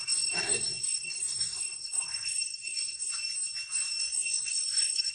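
A steady, high-pitched drone of several tones held throughout, with dry leaves rustling and scuffing underfoot and a louder scuffle about half a second in.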